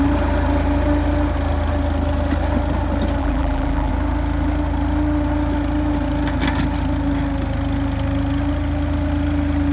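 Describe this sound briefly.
New Holland tractor's diesel engine running steadily under load as it pulls a tillage implement, growing slowly fainter as it moves away.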